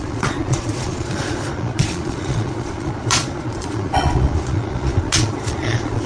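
Bubble wrap being popped by hand, one bubble at a time: about four sharp pops, a second or two apart.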